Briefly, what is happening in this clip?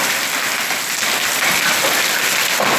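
Hailstorm: a dense, steady patter of hail and rain striking hard surfaces.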